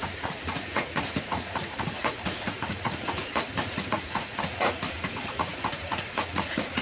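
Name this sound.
dough patting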